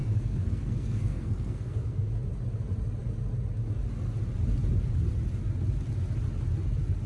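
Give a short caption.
Steady low rumble of a car driving on rain-soaked roads, heard from inside the cabin, with a fainter hiss of rain and wet tyres above it.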